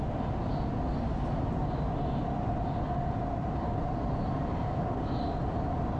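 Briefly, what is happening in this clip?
Changzhou Metro Line 1 train running along the line: a steady rumble of wheels on rail with a constant hum from the running gear.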